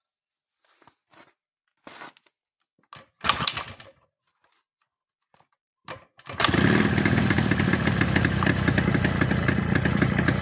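Jawa 350 Deluxe two-stroke twin-cylinder motorcycle engine being kick-started after long standing unused: a few short knocks, then it catches about six seconds in and runs steadily.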